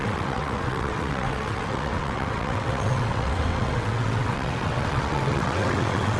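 Road traffic: cars driving past on a city street, a steady wash of engine and tyre noise, with a low engine hum getting stronger about two and a half seconds in.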